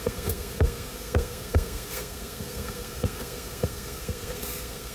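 A stylus tip tapping and clicking on a tablet's glass screen during sketching: about seven short, sharp taps at irregular intervals, the loudest about a second in.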